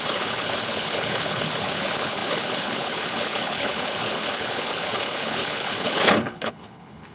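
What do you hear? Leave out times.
A power drill spins the mower's reel cylinder while the Mower Mate abrasive, sprung against the blades, sands the pitted cutting edges in a steady rasping whir.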